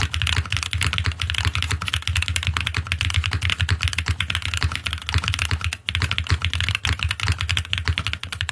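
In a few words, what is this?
mechanical keyboard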